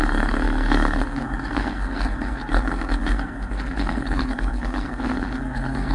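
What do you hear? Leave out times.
ATV engine running while the machine rides along a dirt trail, its note rising and falling a little with the throttle over a steady low rumble.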